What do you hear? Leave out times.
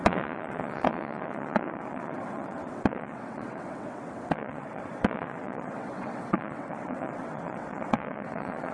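Fireworks display: a continuous crackle packed with sharp bangs of bursting shells.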